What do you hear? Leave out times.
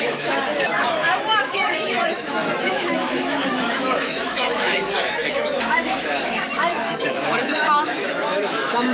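Steady chatter of many overlapping voices in a busy restaurant dining room, with no single voice standing out.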